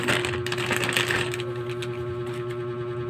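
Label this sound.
plastic bag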